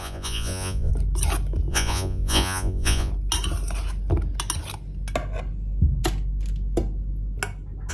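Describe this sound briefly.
Broccoli and cauliflower florets being mixed into sauce in a stainless steel bowl.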